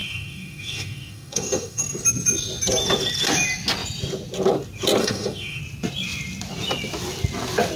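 A series of sharp clicks and knocks from metal parts being handled on a riding mower's cutting deck, the loudest about three and a half seconds in. Birds chirp at the start and again near the end.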